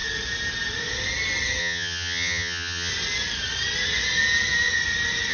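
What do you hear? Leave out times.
Tiny whoop FPV quad's small brushless motors (HappyModel EX1102) spinning 40 mm four-blade props, making a high-pitched whine whose pitch wavers up and down constantly with the throttle in flight.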